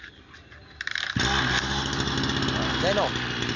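Small two-stroke, air-cooled brush cutter engine with a spring-assisted recoil starter, pull-started: a few starter clicks, then it catches about one and a half seconds in and keeps running steadily.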